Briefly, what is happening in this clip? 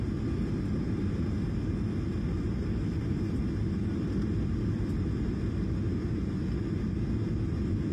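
Steady low rumble inside an airliner's cabin on landing approach: engine and airflow noise heard through the fuselage, without change in level.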